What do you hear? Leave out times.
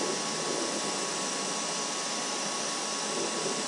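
Steady rushing noise picked up by an outdoor nest-camera microphone.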